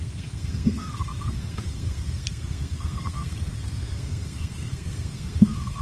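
A bird calling three times, each call a short run of wavering notes, over a steady low rushing background, with two soft thumps.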